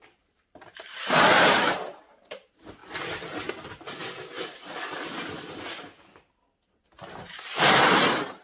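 Scoops of dry goods poured from a stainless steel scooper into a Mylar bag lining a plastic bucket: two loud rushing pours of about a second each, one near the start and one near the end, with quieter scraping and rustling of the scooper digging into the sack between them.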